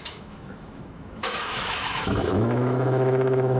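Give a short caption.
Dodge Challenger SRT Hellcat Redeye's supercharged 6.2-litre HEMI V8 being remote-started.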